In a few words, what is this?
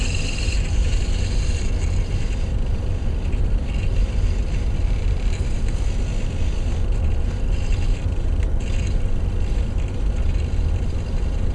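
servo motor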